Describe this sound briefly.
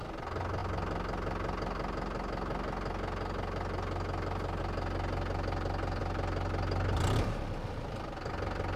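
Mahindra Yuvo 475 DI tractor's four-cylinder diesel engine idling steadily just after being started.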